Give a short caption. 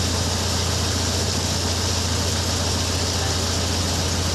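Boat under way: a steady engine drone with a constant rush of wind and water.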